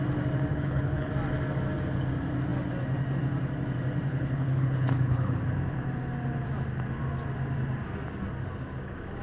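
Mercedes-Benz Citaro city bus's diesel engine idling at a stop: a steady low hum that dies down about two thirds of the way through, leaving a quieter idle. A single short click about halfway.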